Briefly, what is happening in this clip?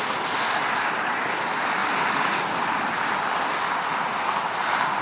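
Boeing 777 freighter's twin GE90 turbofan engines on final approach, a steady jet roar.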